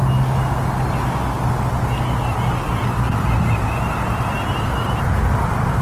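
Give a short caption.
Outdoor ambience.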